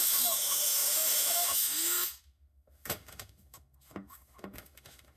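Right-angle rotary tool grinding off a metal Oetker ear clamp: a high motor whine that wavers in pitch as the bit bites, cutting off about two seconds in. A few light clicks and knocks follow as the clamp and hose are handled.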